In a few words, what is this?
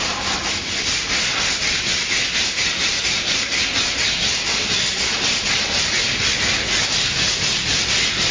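sandpaper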